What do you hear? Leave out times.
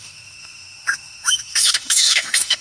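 Baby macaque crying.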